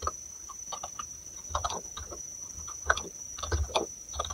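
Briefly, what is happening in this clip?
Fast, irregular typing on a Lapcare USB keyboard: faint key clicks in quick runs with short pauses between them.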